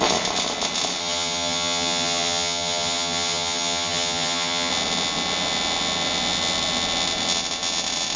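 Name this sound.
TIG welder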